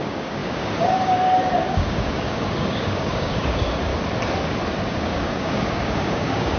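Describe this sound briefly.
River water rushing over rocks in a shallow rocky stream, a steady hiss.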